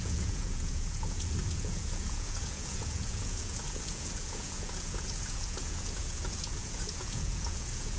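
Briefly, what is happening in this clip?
Steady hiss of rain falling.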